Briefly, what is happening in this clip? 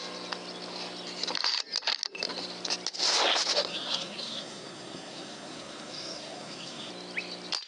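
Three sharp cracks of an FX Impact PCP air rifle firing at a rabbit.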